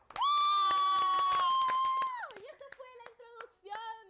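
A woman's long, high-pitched cheering yell held steady for about two seconds, with hand claps throughout. It breaks off into excited chatter and more clapping.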